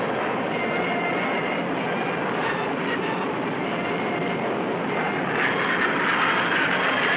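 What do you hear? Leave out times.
The jet engines of a Northrop YB-49 flying wing, eight Allison J35 turbojets, in a low flyby.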